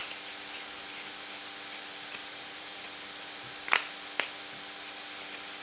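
Scissors snipping through a cardboard egg box cup: one short snip just after the start, then two more about three and a half seconds in, half a second apart, over a faint steady hum.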